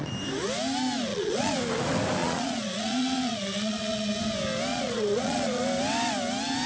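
Quadcopter drone's electric motors whining, heard up close from the onboard camera. The pitch swoops down and up again and again as the throttle changes during a flip and a dive, with two deeper dips.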